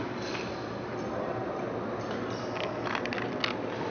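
A few light clicks and clinks of a plastic toy car handled against a glass tabletop, mostly in the second half, over a steady background hiss.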